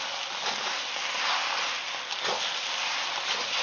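Beef, flat rice noodles and bean sprouts sizzling steadily in a hot steel wok as they are stir-fried, with a few light scrapes of the metal spatula against the wok.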